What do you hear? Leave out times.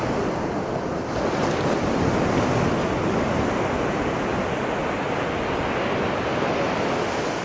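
Ocean surf breaking and washing up a sandy beach, coming in surges.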